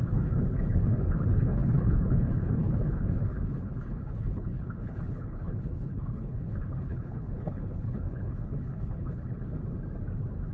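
Low, steady underwater rumble of moving water, easing a little about three and a half seconds in.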